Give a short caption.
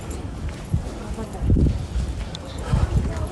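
Walking along a busy sidewalk: irregular low thumps of footsteps and rumble on the handheld microphone.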